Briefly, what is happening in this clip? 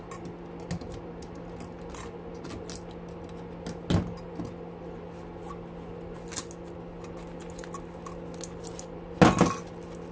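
Scattered metallic clinks and knocks from a small motor's parts and hand tools being handled at a bench vise as the motor is dismantled for its copper coil.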